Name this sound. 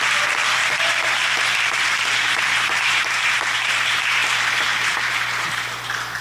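applause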